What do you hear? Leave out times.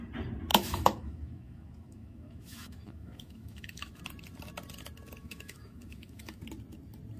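Steel spoon clinking and scraping against a steel jar while stirring blended green chutney.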